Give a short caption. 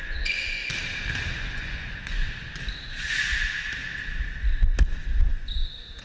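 Volleyball being played in a gym: irregular sharp slaps of hands on the ball and the ball hitting the floor, ringing in the hall.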